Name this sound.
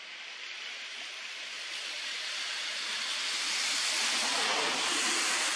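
rushing noise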